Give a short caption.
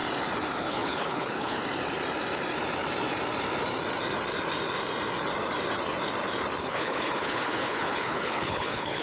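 Gas torch burning with a steady, even hiss while singeing the pin feathers off a plucked duck.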